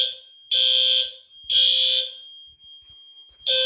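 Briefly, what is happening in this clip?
Fire alarm horn-strobes sounding the temporal-three evacuation signal.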